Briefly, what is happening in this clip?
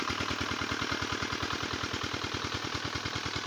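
Small single-cylinder stationary diesel engine running steadily at a fast even beat, driving the power spray pump for pesticide spraying.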